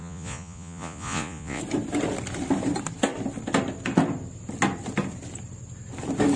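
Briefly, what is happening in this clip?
Irregular rustling, scraping and knocking of cardboard and plastic wrap being handled while a stainless steel deep fryer and its wire fry basket are unpacked.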